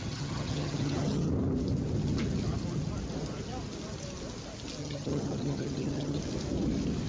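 Heavy rain pouring down onto paving and parked cars in a steady hiss. Two deep low rumbles swell up and die away, the loudest about one and a half seconds in and another around five and a half seconds in.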